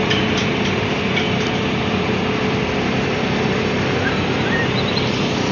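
Steady outdoor background noise, an even low hum with a faint steady tone in it, and a few faint high chirps about three and a half to four and a half seconds in.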